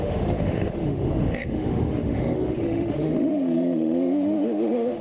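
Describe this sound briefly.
1997 TM Racing 250 Cross single-cylinder two-stroke motocross engine heard onboard under hard riding, revving up and dropping back over and over as the rider works the throttle and gears.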